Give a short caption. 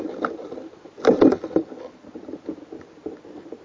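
A praying mantis and the Japanese grass lizard it is gripping and chewing, recorded close up on a leaf: crackling, rustling and scraping in three bouts, each with one sharp knock, separated by quieter pauses.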